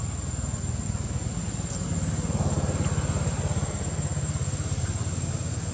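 Steady outdoor background: a low rumble with a thin, continuous high-pitched insect whine over it, swelling slightly about two and a half seconds in.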